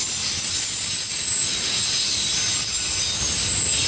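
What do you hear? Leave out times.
Loaded autorack cars of a CSX freight train rolling past at close range: a steady rumble of steel wheels on the rails, with a high-pitched wheel squeal that wavers and comes and goes throughout.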